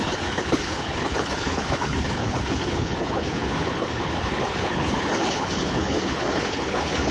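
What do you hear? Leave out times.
Subak Raftar Express railcar running along the track, a steady train noise.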